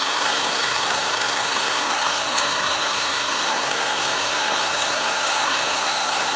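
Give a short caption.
Philips MP 1002 CA paraffin-fired Stirling engine generating set running steadily during its shutdown.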